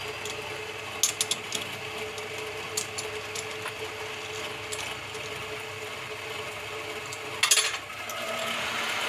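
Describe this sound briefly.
Metal lathe running: a steady machine hum with a held tone and a few sharp clicks.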